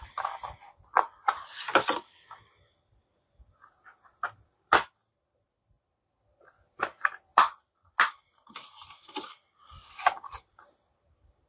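Handling of a plastic Blu-ray case and its cardboard slipcover: rustling and scraping, with several sharp clicks as the case snaps open and shut.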